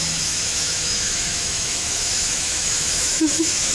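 Steady high hiss, with two short loud sounds close together about three and a half seconds in.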